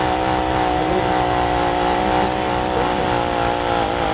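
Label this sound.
model engine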